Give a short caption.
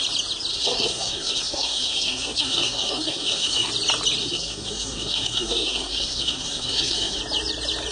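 A free-range hen clucking softly and intermittently while her chicks peep constantly around her.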